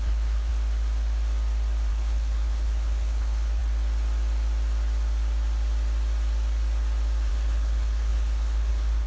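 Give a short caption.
A car-audio subwoofer system in a pickup truck plays one steady, very loud low bass tone for an SPL meter run at about 155 dB, driven by roughly 2,100 watts.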